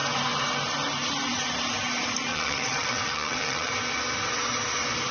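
Thread rolling machine running: a steady mechanical whir with a low hum underneath.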